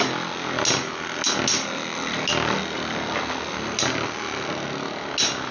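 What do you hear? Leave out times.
Two metal-wheeled Beyblade spinning tops whirring in a plastic stadium.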